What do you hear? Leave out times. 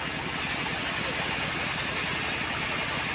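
Engine of a homemade bandsaw mill running steadily, with an even, fast firing rhythm.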